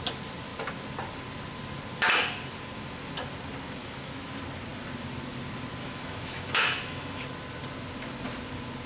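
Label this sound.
knocks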